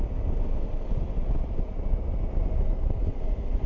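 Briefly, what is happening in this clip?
Motorcycle engine running under way, its note rising and falling several times with the throttle, over a heavy low rumble of wind on the microphone.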